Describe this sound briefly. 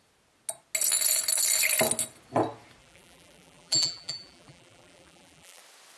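Handheld rotary tool running with a steady whine as its felt polishing wheel buffs the metal lighter insert.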